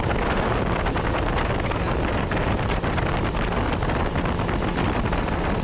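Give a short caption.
A small aluminum fishing boat's motor opening up to full throttle.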